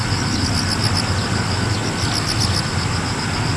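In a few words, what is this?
insect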